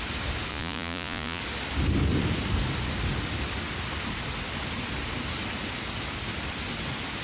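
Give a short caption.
Heavy rain pouring steadily.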